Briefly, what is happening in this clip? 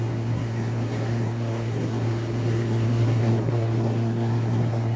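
Single-engine light aircraft's piston engine and propeller droning steadily, heard inside the cabin as the plane lands and rolls out on a dirt airstrip.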